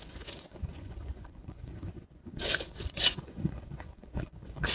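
Mostly near silence, broken by a few faint, brief rustles of granular slow-release fertilizer being scooped from a plastic bucket and scattered onto soil. The rustles come about half a second in, twice around two and a half seconds in (the second the loudest), and near the end.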